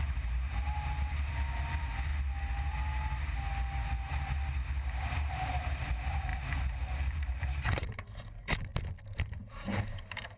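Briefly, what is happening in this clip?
An RC plane's OS 55 AX glow engine, filmed from on board, drops steeply in pitch as it dies and goes dead stick. A steady loud rumble follows during the glide.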